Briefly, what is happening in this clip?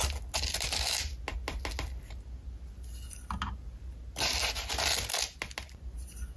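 Plastic spoon scraping and scooping powder in a plastic tub, with rustling and clicking as the tub and its lid are handled, in three short bursts.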